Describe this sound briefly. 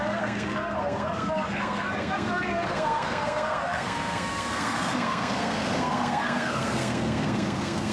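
Dirt-track hobby stock race car engines running.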